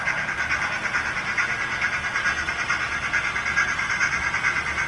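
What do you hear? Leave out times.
Model train running on layout track: a steady whirring with a fast, even pulsing.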